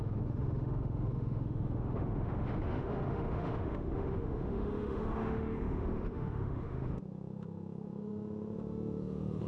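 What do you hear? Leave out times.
Motorcycle engine running on the move, with wind and road noise.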